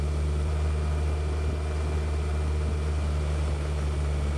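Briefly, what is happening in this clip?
BMW K1100LT motorcycle's inline-four engine running at steady revs while riding.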